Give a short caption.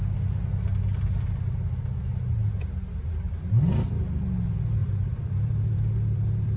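BMW E39 540i's 4.4-litre V8 running through hollowed-out catalytic converters and deleted resonators: a steady, loud, low exhaust drone as the car is driven.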